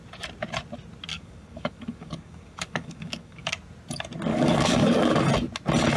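Dahle 133 hand-crank pencil sharpener: a few light plastic clicks as the pencil is pushed into the feed clamp, then its steel helical cutter grinding the colored pencil in two bursts with a brief break. The cutting stops after a couple of seconds because the point is already done.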